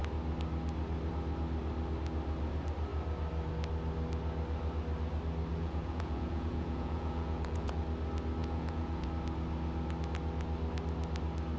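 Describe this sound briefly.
Single-engine light airplane's piston engine and propeller droning steadily, heard from inside the cockpit while climbing out after takeoff.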